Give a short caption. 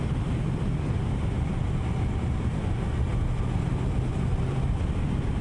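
Kawasaki sport motorcycle riding at a steady speed, recorded on board: a steady engine drone under heavy wind rush over the microphone.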